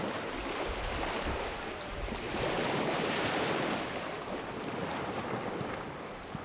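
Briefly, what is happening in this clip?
Small waves breaking and washing up over a shallow, seaweed-covered shore, surging and receding in about four swells.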